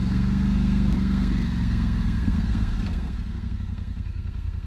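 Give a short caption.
Quad bike (ATV) engine running under load, its pitch rising and falling with the throttle.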